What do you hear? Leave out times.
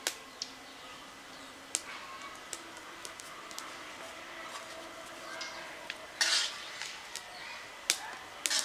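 Metal spatula scraping and knocking against the side of a large metal pot while stirring a simmering fish-head and sour-leaf curry.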